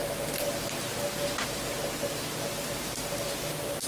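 Thin plastic screen-protector film being peeled off a handheld multimeter's display: scattered faint ticks and crackles, with two sharp clicks close together near the end.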